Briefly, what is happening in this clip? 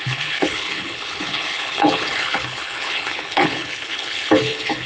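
Chicken livers sizzling in a nonstick wok while a wooden spatula stirs them, with irregular sharp knocks and scrapes of the spatula against the pan.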